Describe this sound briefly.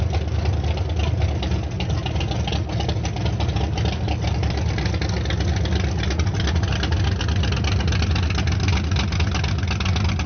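1969 Camaro drag car's race engine idling through side-exit exhausts: a loud, deep, steady rumble with no revving.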